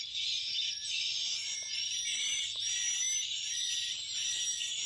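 Recorded swiftlet roosting calls ('suara inap') played through a pair of horn tweeters from a swiftlet-house amplifier. The sound is a dense, continuous chatter of high chirps and twitters, with thin whistling glides through it. It is a stereo lure with two different roosting-call tracks, one on the left channel and one on the right.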